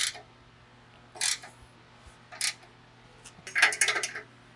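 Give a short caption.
Ratchet wrench clicking as it tightens the wedge nut of a hitch-mounted tire carrier in the tow hitch receiver.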